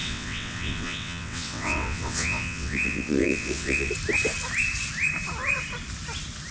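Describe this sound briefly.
Backyard chickens foraging in leaf litter: low clucks among scattered scratching and rustling ticks.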